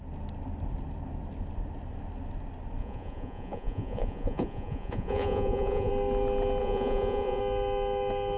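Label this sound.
car horn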